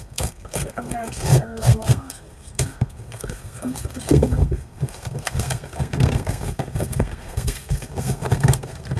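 Scissors cutting the packing tape on a cardboard box, and hands working the box open: a run of snips, rustles and crackles, with a sharp knock about halfway through.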